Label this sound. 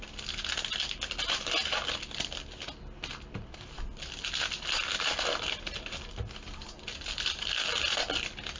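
card pack wrapper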